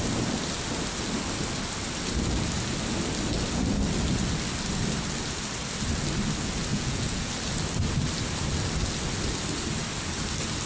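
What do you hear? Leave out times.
Steady rain with rolling thunder.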